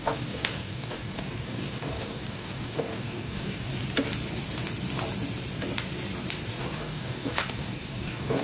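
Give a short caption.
Chopped onions, garlic, ginger and green chilli sizzling in oil in a nonstick frying pan, stirred with a wooden spatula that scrapes and taps against the pan many times. The turmeric powder just added is being sautéed in the oil.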